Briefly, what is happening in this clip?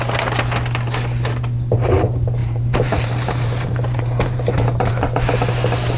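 Brown wrapping paper rustling as gloved hands lay it down and smooth it flat over glued cardboard.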